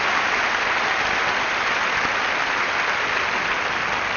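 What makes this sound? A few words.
applause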